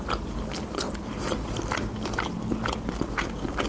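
Chewing a mouthful of flaky sesame-topped pastry roll: a crisp bite right at the start, then irregular crackles of the pastry a few times a second as it is chewed.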